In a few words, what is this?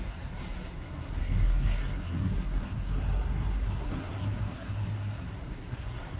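traffic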